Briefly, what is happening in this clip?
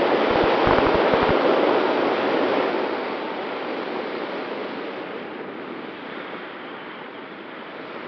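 Airflow rushing over the onboard camera's microphone on a flying ASW 19 glider.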